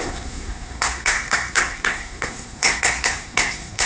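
Chalk striking a chalkboard as characters are written: a quick run of sharp clicks, about four a second, starting about a second in.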